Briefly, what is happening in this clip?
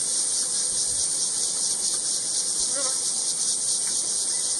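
Chorus of insects in the bush: a steady, shrill, high-pitched chirring with a fast, even pulse that never lets up.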